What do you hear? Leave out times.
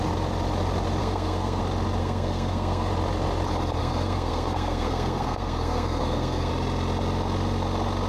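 BMW R1250 GS Adventure's boxer-twin engine running at an even pitch while riding, under a steady rush of tyre and wind noise.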